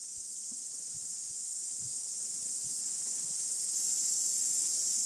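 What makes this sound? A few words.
insects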